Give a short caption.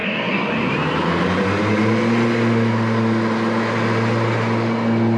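Ryobi 80-volt zero-turn riding mower's electric mulching blades spinning up.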